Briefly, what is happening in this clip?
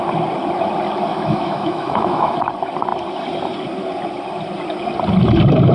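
A scuba diver's regulator heard underwater.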